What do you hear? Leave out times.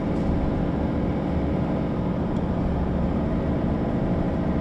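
Mercedes-Benz O 530 G Citaro articulated bus engine running steadily.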